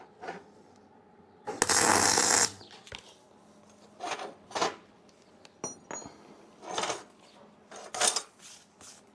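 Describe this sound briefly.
MIG welder laying short tack welds on steel weld nuts.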